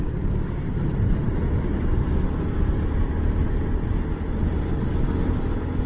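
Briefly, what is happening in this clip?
Motorcycle running at steady road speed in the rain, under a constant rush of wind and wet-road tyre noise.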